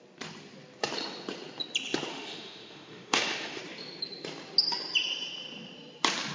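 Badminton rally: sharp racket strikes on the shuttlecock about once a second, each echoing in the gym hall, with sneakers squeaking on the hardwood court floor in short high squeals.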